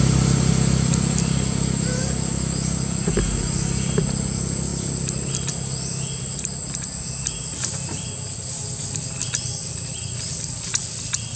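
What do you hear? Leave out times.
Forest ambience: insects keep up a steady high-pitched drone, with a few faint clicks.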